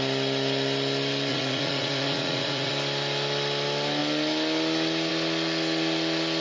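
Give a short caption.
Portable fire pump engine idling.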